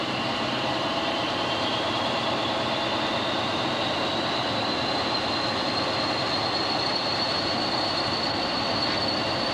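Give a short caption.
Class 40 diesel-electric locomotive 40106 heard from inside the cab under power, its English Electric 16SVT V16 engine running with a high turbocharger whistle that rises steadily in pitch.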